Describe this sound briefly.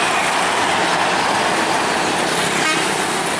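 A coach bus drives past close by.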